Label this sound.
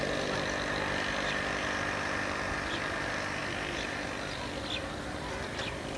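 engine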